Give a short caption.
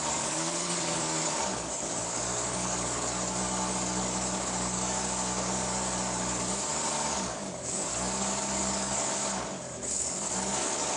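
ASP 56 model aircraft glow engine with propeller running steadily at high speed on a test bench, its first run-in, set rich so that a lot of fuel comes out of the exhaust.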